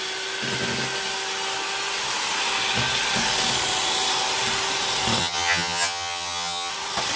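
Electric hand mixer running steadily with a constant motor whine, its beaters churning thick chocolate dough in a plastic bowl. Two sharp clicks come about five and a half seconds in.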